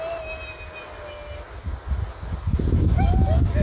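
A thin, high-pitched squeaky call held for about a second and a half with a slight waver, then two short squeaks a little after three seconds in. Low rumbling noise runs under the squeaks near the end.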